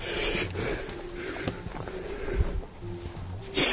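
A man breathing close to the microphone, ending near the end with one short, loud breath through the nose, a demonstration of deep breathing through the nose into the stomach.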